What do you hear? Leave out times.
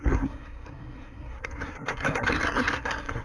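A scrap DVD player being taken apart by hand.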